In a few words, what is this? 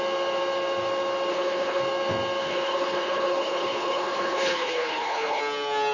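thickness planer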